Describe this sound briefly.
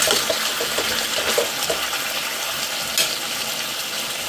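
Chicken pieces frying and sizzling in a steel kadai while a metal ladle stirs and scrapes them, with short clicks of the ladle against the pan.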